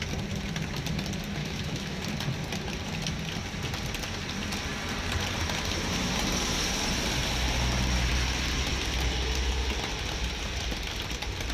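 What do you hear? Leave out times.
Light rain falling, an even hiss with many close drops ticking.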